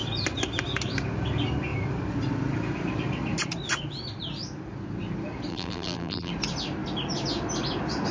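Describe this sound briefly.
White-rumped shama singing: short phrases of rising and falling whistles mixed with quick clicking notes, coming in scattered bursts with pauses between them, over a steady low background rumble.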